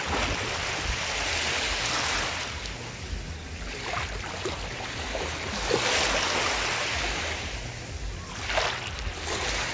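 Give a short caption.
Sea waves.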